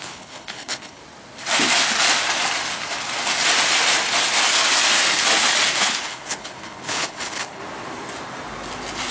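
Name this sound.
tissue paper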